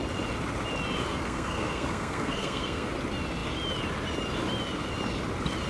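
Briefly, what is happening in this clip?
Steady rushing outdoor noise, mostly wind buffeting the microphone.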